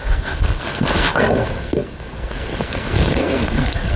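Footsteps on wet ground, with a few scattered knocks of wood and metal.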